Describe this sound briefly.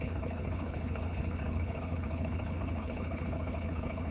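CFMOTO 600 Touring ATV engine idling steadily, with no change in speed.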